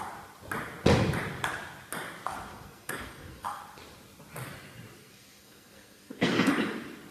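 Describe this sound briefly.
Table tennis rally.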